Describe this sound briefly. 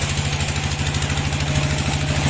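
Sawmill bandsaw running with its blade ripping lengthwise through a teak log: a loud, steady machine hum with the hiss of the cut above it.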